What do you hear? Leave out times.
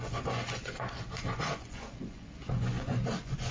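A plastic dough scraper pressing down through soft bread dough and scraping on the countertop as the dough is cut into pieces. It makes a series of short scrapes and knocks.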